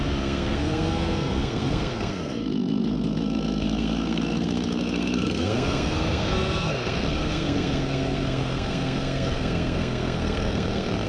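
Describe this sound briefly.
Stihl chainsaw cutting into a tree trunk at full throttle, its pitch dipping as the chain loads up in the wood and climbing back again several times.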